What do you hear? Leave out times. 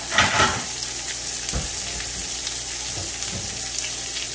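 Bratwurst sausages frying in oil in a pan: a steady sizzle.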